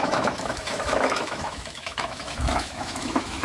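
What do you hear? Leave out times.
Dry coconut shell pieces clattering and rattling onto a wooden deck as they are tipped from a sack. This goes on as a dense crackle of scraping shells while they are raked and spread out by hand to dry.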